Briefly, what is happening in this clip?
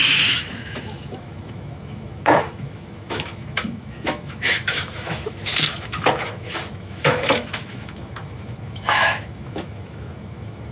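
Scattered small clicks and knocks of things being handled and set down on a kitchen counter.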